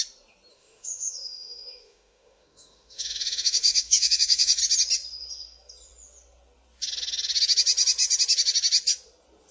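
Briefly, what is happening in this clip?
Eurasian blue tit singing.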